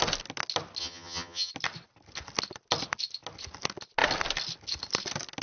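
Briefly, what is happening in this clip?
Campfire crackling: a dense, irregular run of small crackles and pops, with no steady beat.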